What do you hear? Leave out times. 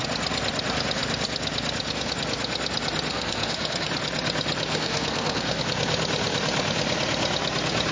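McCormick Farmall tractor's four-cylinder engine running at a steady speed while being driven, with a rapid, even exhaust beat.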